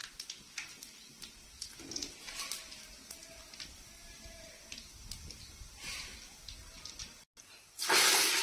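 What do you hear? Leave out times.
Whole spices crackling and popping in hot oil.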